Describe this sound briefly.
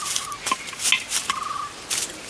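Hands rustling through dry grass, twigs and leaf litter.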